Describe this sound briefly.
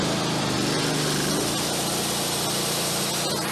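Wood-Mizer LT15 Go sawmill's gasoline engine being restarted after running out of fuel.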